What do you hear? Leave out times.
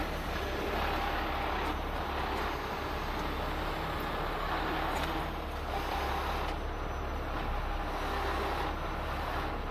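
The heavy rotator tow truck's diesel engine runs steadily, powering the hydraulic winches that are pulling on a very heavy, stuck load.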